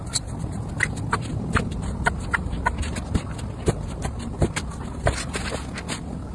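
Light, irregular clicks and taps of small silver beads rattling in a small plastic pot as they are picked out with a thin stick, about fifteen in all, the sharpest between a half and two and a half seconds in.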